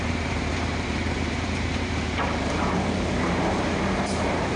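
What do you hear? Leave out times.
Tractor-driven transit concrete mixer running, its engine turning the drum while wet concrete sits in the discharge chute: a steady, loud heavy mechanical rumble. Short bursts of high hiss come through it several times.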